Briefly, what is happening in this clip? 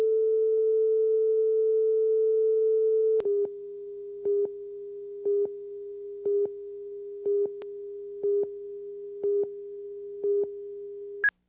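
Tape-leader test tone and countdown beeps.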